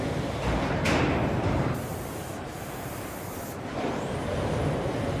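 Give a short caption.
Factory press-line noise: machinery and a conveyor belt running steadily as sheet-metal bonnet panels are handled.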